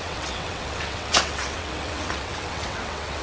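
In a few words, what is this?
ambience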